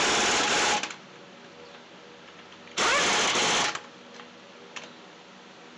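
Impact wrench spinning lug nuts down onto a car wheel's studs, in two loud bursts of about a second each, about three seconds apart.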